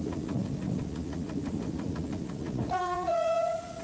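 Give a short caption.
Train running, heard from the driver's cab as a steady rumble.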